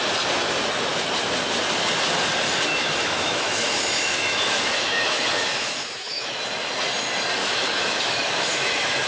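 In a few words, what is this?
freight train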